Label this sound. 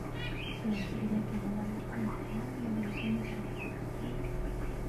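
bird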